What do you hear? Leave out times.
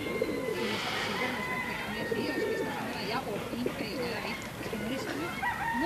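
A flock of feral pigeons cooing, their overlapping calls running on throughout.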